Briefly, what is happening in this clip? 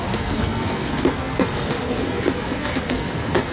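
Scissors cutting through the packing tape on a cardboard box, with the cardboard flaps rustling and scraping as they are worked loose.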